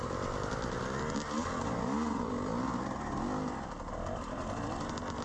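Enduro dirt bike engine revving up and down under load as it climbs a slippery muddy trail, its pitch rising and falling in repeated waves.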